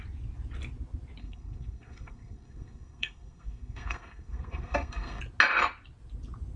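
Tabletop handling noises while eating: scattered rustling and light clicks as a sandwich, paper food wrappers and a utensil in a jar are handled, with the loudest short rustle about five seconds in.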